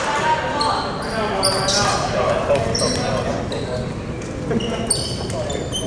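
Gym sounds between volleyball rallies: many short, high sneaker squeaks on the hardwood floor, a ball bouncing, and players' voices, all echoing in the large hall.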